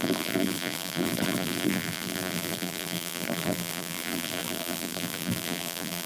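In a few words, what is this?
footsteps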